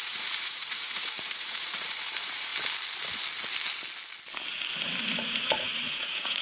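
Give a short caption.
Eggs frying in oil in a pan on a portable gas stove, sizzling and crackling loudly.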